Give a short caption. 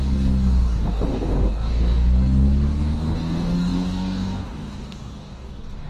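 Road traffic passing close by: truck and car engines, their pitch rising and falling as one vehicle after another goes past.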